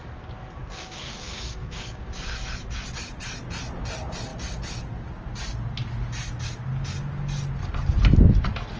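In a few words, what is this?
aerosol spray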